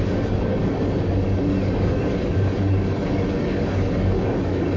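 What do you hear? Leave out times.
Covered grain hopper cars of a freight train rolling past at close range, their steel wheels running steadily on the rails.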